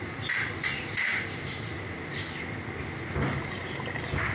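Water being poured into a pot of fried black chickpea masala, with two sharp knocks against the pot about half a second and a second in and a dull thump later on.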